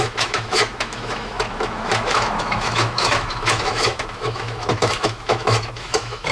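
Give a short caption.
Hands working a trailer wiring harness through a minivan's plastic rear trim panel.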